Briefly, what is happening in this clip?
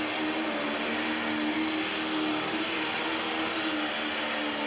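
Pro stock pulling tractor's turbocharged diesel engine running flat out under load as it drags the weight sled down the track, with a steady high whine over the engine note.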